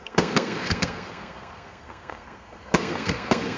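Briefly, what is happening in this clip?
Aerial firework shells bursting.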